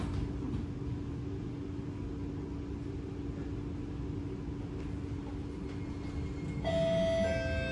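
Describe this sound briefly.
Cabin noise inside a Kawasaki-Nippon Sharyo C751B MRT train on the move.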